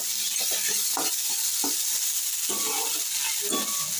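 Chopped vegetables sizzling in hot oil in a kadai while a metal spatula stirs and tosses them. A steady frying hiss runs under several short scrapes and knocks of the spatula against the pan.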